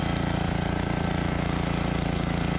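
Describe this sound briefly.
Ariens ST1128 snowblower's 11 hp single-cylinder Tecumseh Snow King engine running at a steady speed, without surging, after its carburetor pilot jet was cleaned.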